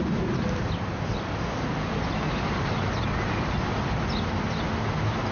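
Wind buffeting the microphone, a steady low rumble, with faint short bird chirps now and then.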